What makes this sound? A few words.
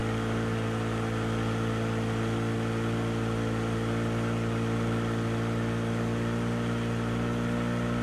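outboard motor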